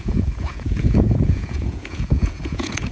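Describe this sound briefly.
Footsteps crunching through deep snow, with the scrape of a sled being dragged over it, as a series of irregular thuds and crunches.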